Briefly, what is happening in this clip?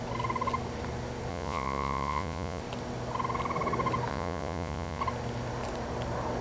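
Raccoon kit squealing for its mother: four trilling squeals.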